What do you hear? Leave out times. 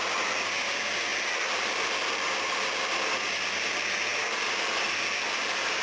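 Canister vacuum cleaner running steadily while its hose nozzle is drawn over a cat's fur; the motor's hum wavers a little in pitch now and then.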